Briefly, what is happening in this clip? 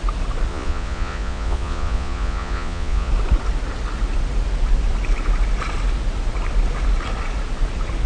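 Canoe paddle strokes in lake water: a swish and splash of the blade coming and going in a steady rhythm, over a constant low rumble.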